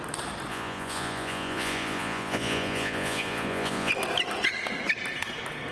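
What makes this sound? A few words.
table tennis ball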